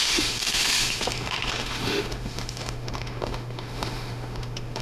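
Bite and chewing crunches of buttered toast topped with sprinkles: a loud crackling crunch right at the start, then short crackly chews that thin out and grow faint after about a second and a half.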